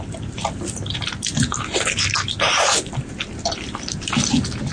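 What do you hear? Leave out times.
Close-miked eating sounds: wet chewing and lip-smacking of braised pork leg and rice, with many irregular sharp clicks and sticky mouth pops.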